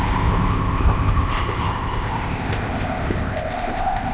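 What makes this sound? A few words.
siren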